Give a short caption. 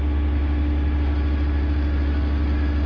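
A John Deere 1026R compact tractor's three-cylinder diesel engine runs steadily while the tractor drives along, heard close up from the operator's seat.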